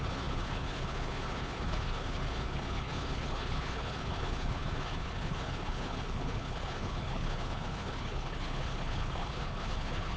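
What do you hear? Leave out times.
A sleeper coach driving on a highway, heard from inside the front cabin.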